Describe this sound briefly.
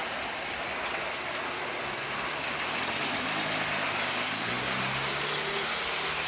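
The 5.9L Cummins inline-six turbo-diesel of a 2006 Dodge Ram shop truck idling while a roll-up garage door runs open.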